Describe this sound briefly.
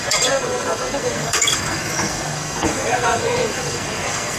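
Scattered sharp clinks of a metal spoon against glass bowls as sauce and salad are spooned onto a shawarma, over background voices and a steady low hum.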